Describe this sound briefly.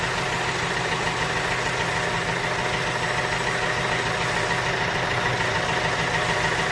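A tractor engine idling, a steady, unchanging hum that holds the same pitch and level throughout.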